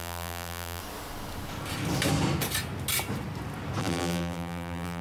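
Handling noises: rubbing and a few sharp knocks as a whole duck carcass and a cloth are moved about on a plastic cutting board, in two swells with clicks between, over a steady kitchen background hum.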